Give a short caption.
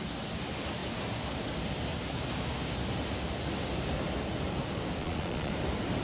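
A steam locomotive hauling a train of coaches past at close range: a steady loud rush of exhaust and wheels on the rails.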